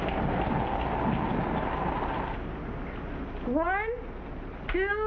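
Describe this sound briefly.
Heavy rain pouring down.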